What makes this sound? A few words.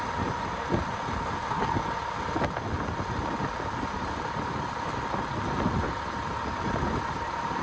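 fire engine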